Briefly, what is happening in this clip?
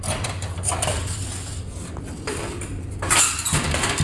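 Irregular metallic scraping and rattling as an old defrost heater rod is drawn out through a walk-in freezer's evaporator coil, over a low steady hum.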